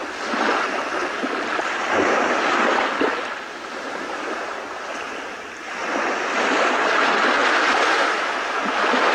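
Small sea waves washing onto the shore, the surf swelling and fading every few seconds.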